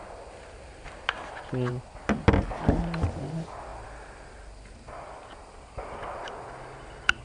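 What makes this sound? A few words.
footsteps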